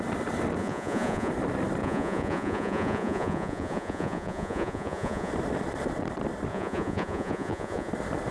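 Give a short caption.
Motorcycle on the move: wind buffeting the bike-mounted camera microphone over the engine running, whose note rises and falls a little.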